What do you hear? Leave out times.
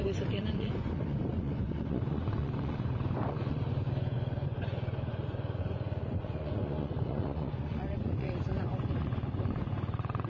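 Small motorcycle engine running steadily at cruising speed, with wind rushing over the microphone.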